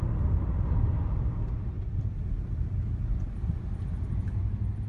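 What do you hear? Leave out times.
Road and engine noise heard inside a moving van with the driver's window open, a steady rumble.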